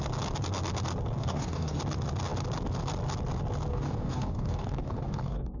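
Loud wind rush and buffeting on the microphone over the low rumble of a car driving at speed, with engine and road noise underneath. The noise drops away sharply about five seconds in.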